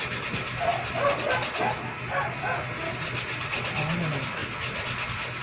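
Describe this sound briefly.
Sheet of paper being scratched and rubbed close to the microphone.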